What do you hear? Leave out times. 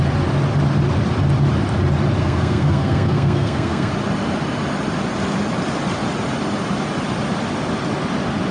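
E6-series Komachi Shinkansen pulling slowly into the platform and braking to a stop.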